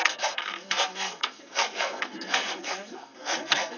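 A clog maker's long-handled block knife shaving a wooden clog blank: a run of short, sharp scraping cuts, about two to three a second, as the shape is roughed out.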